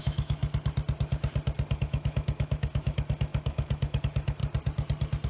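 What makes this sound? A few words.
motorcycle engine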